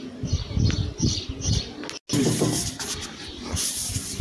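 Racing pigeons cooing around the loft, a few low pulsing coos. The sound drops out briefly about two seconds in.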